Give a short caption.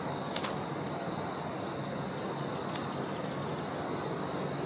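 Outdoor ambience of insects trilling steadily in high, gently pulsing tones over a low background rumble.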